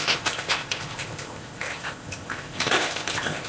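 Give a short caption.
Crinkly foil chip bag handled and tipped, Zapp's Creole Onion potato chips sliding and rattling out onto a plate in a quick run of small crackles and clicks.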